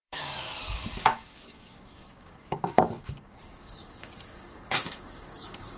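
Plunge router's motor winding down with a falling whine that fades over about a second and a half, then a few sharp knocks about a second, three seconds and five seconds in as the router is set down and hands handle the freshly cut MDF disc.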